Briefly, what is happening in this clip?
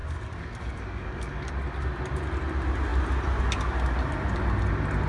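Miniature pinscher crunching and gnawing a hard dog-biscuit egg shell, scattered sharp cracks. A steady outdoor background noise with a low rumble runs underneath and is the loudest part.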